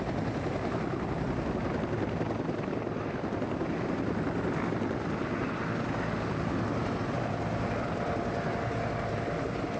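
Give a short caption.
Military helicopters flying in formation, their rotor blades beating steadily and continuously.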